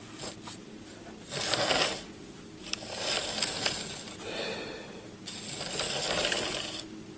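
Hornby Dublo N2 tank engine chassis, with its motor armature removed, pushed by hand along metal model railway track: wheels, gears and coupling rods rolling and rattling in several short runs, the longer ones in the second half. It is being checked for free running and turns smoothly, without rough spots.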